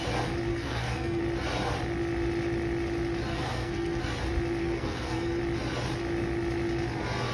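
Electric buffing motor running steadily while a brass trombone part is held against its spinning cloth buffing wheel. A steady hum, with a higher tone that breaks off briefly and returns every second or so.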